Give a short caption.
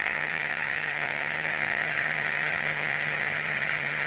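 Kubota DC60 combine harvester running steadily under load as it cuts and threshes rice: an even diesel engine hum under a constant whirring hiss from the threshing and cutting gear.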